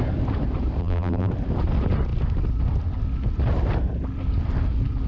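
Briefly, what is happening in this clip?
Wind rushing over a bike-mounted action camera's microphone while a plus-tyred mountain bike rolls along asphalt, with a steady hum from the knobby tyres underneath.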